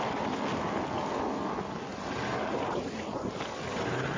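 Pickup truck driving through deep snow: the tyres churn and crunch through packed snow with the engine running under load, and wind buffets the microphone. It grows louder near the end.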